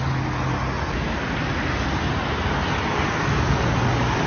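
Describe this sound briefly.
Road traffic and nearby car engines: a steady low rumble.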